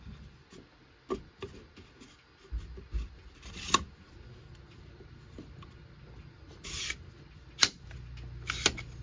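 Plastic adjustable carbine buttstock being handled and slid on its metal extension tube: a series of sharp clicks as the latch snaps into place, with a couple of short scrapes of plastic on metal. A low hum sits underneath in the latter part.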